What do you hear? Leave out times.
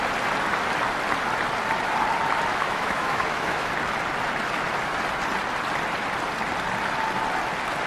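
Concert audience applauding steadily, with a few faint voices or whistles from the crowd over the clapping.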